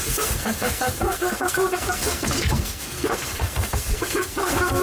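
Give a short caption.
Domestic hens clucking over and over, with scattered light taps.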